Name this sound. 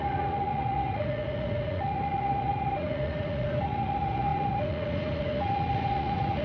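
crossing alarm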